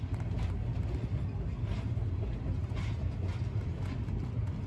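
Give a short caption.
Passenger train rolling along, heard from aboard: a steady low rumble with frequent irregular sharp clanks and knocks.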